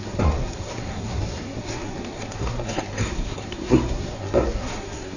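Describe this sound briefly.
Two kittens eating: faint, irregular smacking and chewing clicks over a steady low hum.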